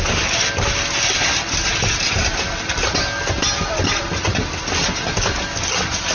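A roofing crew working on an asphalt-shingle roof: irregular knocks, taps and scrapes of tools on the roof, several a second, over a steady engine running.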